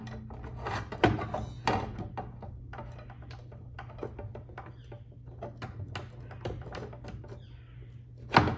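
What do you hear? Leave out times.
Irregular metallic clicks, taps and scrapes as a carbide-tipped metal-cutting saw blade and its arbor washer are handled and fitted onto a miter saw's arbor.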